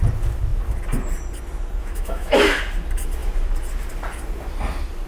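A pen scratching across paper as words are handwritten in cursive, over a steady low hum. There is one short, louder sound about two and a half seconds in.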